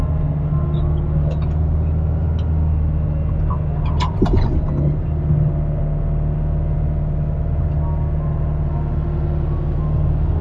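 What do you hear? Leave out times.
Kubota RX-503S mini excavator's diesel engine running steadily, heard from the operator's cab, its note rising and falling as the arm works.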